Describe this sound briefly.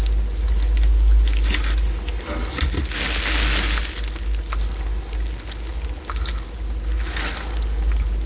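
Sulcata tortoise biting and chewing soft papaya: irregular clicks of its beak and soft tearing and mashing of the fruit, over a low steady rumble.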